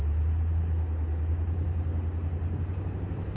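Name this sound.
truck engine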